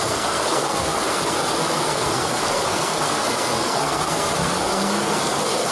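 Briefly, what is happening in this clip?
Water rushing steadily over rocks in a waterfall cascade.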